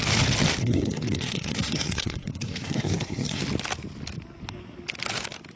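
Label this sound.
plastic bag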